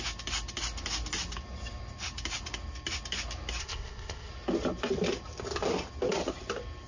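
Hands working Old English oil into a sanded wooden axe handle with a rag: light rubbing and scattered small clicks of handling, with a few louder squeaky rubs about four and a half and five and a half seconds in.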